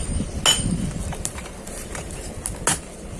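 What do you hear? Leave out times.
Hand hammer striking hot 5160 leaf-spring steel on an anvil, flattening the spring into a bar, with a bright metallic ring on each blow.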